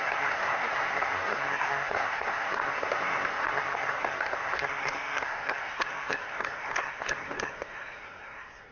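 Audience applauding. About halfway through, the dense clapping thins into a few louder single claps close by, about three a second, then dies away near the end.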